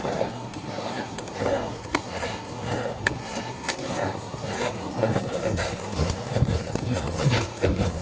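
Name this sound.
horse hooves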